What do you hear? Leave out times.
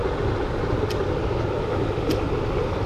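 Steady rush of running water in a small stream.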